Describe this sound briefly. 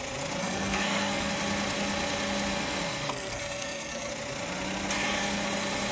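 Suzuki Lapin's 660 cc three-cylinder engine idling while the air-conditioning compressor's magnetic clutch is switched in and out.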